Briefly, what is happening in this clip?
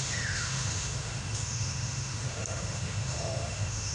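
Outdoor ambience: a steady low rumble like a distant running engine.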